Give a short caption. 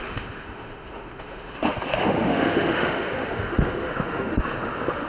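Yellow Labrador retriever splashing through creek water as it plunges in and swims out.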